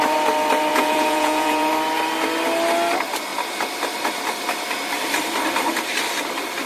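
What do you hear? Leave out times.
KiHa 185 series diesel railcar running, its audio sped up.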